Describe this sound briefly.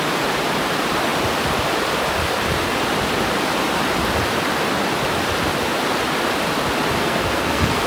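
Ausable River running over shallow rocky rapids: a steady, even rush of water.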